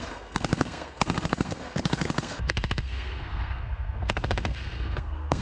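Bursts of automatic rifle fire, five or six rapid shots to a burst, repeated about every half second to a second, with a single shot near the end. A low rumble runs underneath in the second half.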